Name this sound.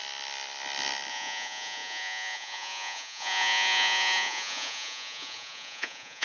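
chipping hammer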